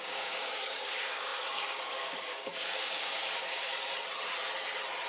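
Lamb pieces, tomatoes and spices sizzling in the hot nonstick inner pot of a multi-cooker on its brown/sauté setting, with a steady hiss, while a wooden spoon stirs and rubs through them. The sizzle grows a little louder about three seconds in.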